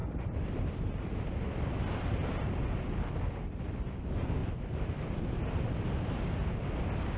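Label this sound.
wind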